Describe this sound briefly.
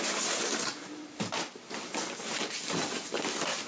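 Soft fabric tool bag being handled and folded: irregular rustling and crinkling of the cloth, with a few light knocks.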